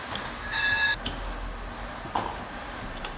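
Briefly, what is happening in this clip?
Scattered metallic clicks and taps as the inside of an opened inline diesel injection pump from an OM352A engine is worked by hand with a metal rod, over a steady workshop rumble.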